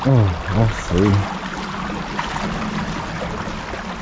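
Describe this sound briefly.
A small, shallow moorland stream trickling over stones.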